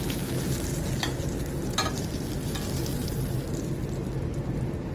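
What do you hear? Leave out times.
Scallops sizzling in hot oil in a stainless steel pan, the burner just shut off, with six sharp clicks standing out over the steady sizzle.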